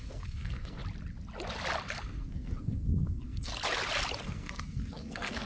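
Wind rumbling on the microphone over a small boat, with short rushes of splashing and rustling as a wet gill net is pulled in, the largest about four seconds in.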